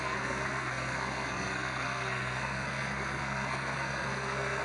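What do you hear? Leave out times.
Shibaura V52F tractor's four-cylinder diesel engine running steadily under load as it drives a rear rotary tiller through wet paddy soil.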